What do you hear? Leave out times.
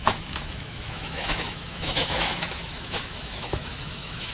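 Dry, dusty sandy dirt being squeezed, crumbled and sifted through fingers: irregular soft crunches and hissing trickles of falling grains.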